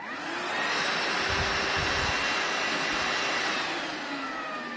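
Morphy Richards Supervac cordless stick vacuum's motor switched on: it spins up with a rising whine over about a second and runs steadily with a strong airy rush, then drops to a lower, quieter speed about four seconds in.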